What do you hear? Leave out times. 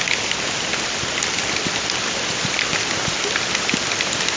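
Snow falling on dry reeds and bare branches: a steady hiss with scattered light ticks.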